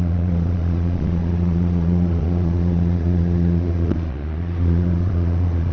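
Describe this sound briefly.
Steady low drone of a ship's engine-room machinery, a hum of several steady low tones under an even rush of noise.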